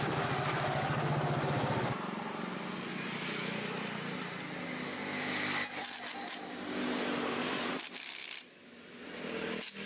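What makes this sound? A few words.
power screwdriver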